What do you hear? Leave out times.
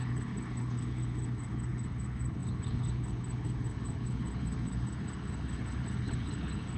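Bulldozer's diesel engine running steadily under load as it works sand.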